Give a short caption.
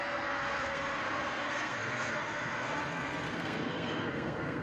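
Airbus A320-232's IAE V2500 turbofan engines at takeoff thrust as the jet passes and climbs away.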